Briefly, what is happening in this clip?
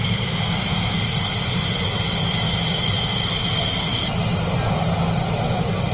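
F-15E Strike Eagle twin jet engines running at taxi power.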